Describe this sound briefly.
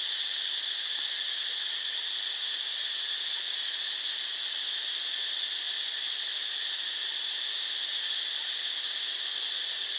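Steady, shrill drone of forest insects, unchanging throughout, with a few faint short calls from a distant animal now and then.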